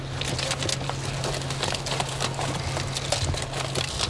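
Dry sticks and brush crackling and snapping as they are pulled apart and pushed aside by hand: a rapid, uneven run of small cracks and rustles.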